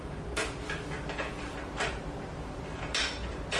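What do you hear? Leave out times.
Stainless steel distiller parts clinking and knocking as the lid and column are fitted onto the boiler pot.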